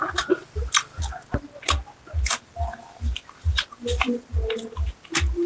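A man chewing grilled snakehead fish, his mouth smacking in sharp clicks about twice a second. Under it a soft low thud repeats evenly about three times a second.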